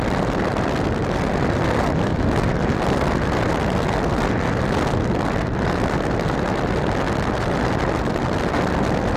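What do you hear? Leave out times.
Steady rush of wind over the onboard camera of a model airplane gliding with its propeller stopped, with no motor sound.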